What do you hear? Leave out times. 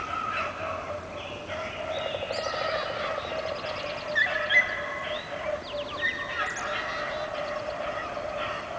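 A pack of beagles baying on a rabbit's trail: many hound voices overlapping without a break, rising and falling in strength.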